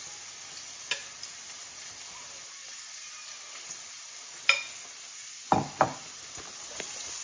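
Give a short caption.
Saltfish fritter batter frying in hot oil in a pan, a steady sizzle, with light clicks of a spoon scooping batter.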